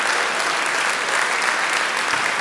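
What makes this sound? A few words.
applause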